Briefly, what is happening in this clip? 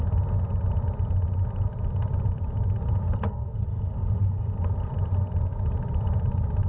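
Steady rumble of a bike rolling along paved and cobbled streets, picked up by a handlebar-mounted GoPro, with a few sharp knocks from bumps.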